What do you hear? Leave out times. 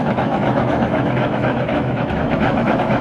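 Handheld butane kitchen torch burning with a steady rushing hiss as its flame is played over icing.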